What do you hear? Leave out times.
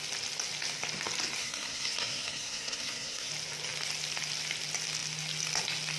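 Meat and sliced red onions sizzling in a hot oiled non-stick frying pan while being stir-fried, with repeated taps and scrapes of a spatula against the pan.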